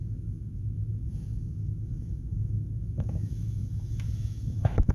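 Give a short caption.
Macintosh Plus running with a steady low hum, close to its vented case.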